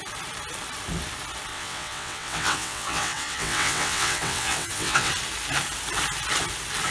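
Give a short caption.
Chickpeas and wilted spinach in a tomato-spice masala sizzling in a stainless steel pan while being stirred with a wooden spoon, the spoon scraping and knocking irregularly against the pan.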